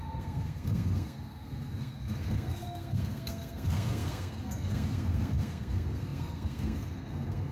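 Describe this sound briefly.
Inside a BKM 802E low-floor tram pulling away from a stop: steady rumble of wheels on rails.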